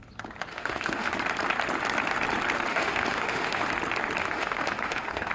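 An audience applauding, a dense spread of many hands clapping that builds up about half a second in and dies away near the end.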